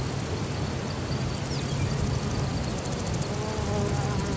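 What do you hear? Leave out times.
Insects buzzing over a steady low rumble.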